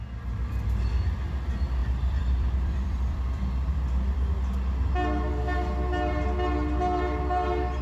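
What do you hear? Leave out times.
Decorated freight cars of the CPKC Holiday Train rolling past, a steady low rumble.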